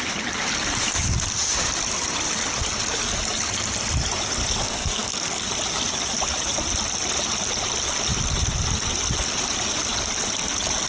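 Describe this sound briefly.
Small snow-melt brook babbling over gravel, a steady rush of running water with frequent small splashes and trickles, busier in the first two-thirds.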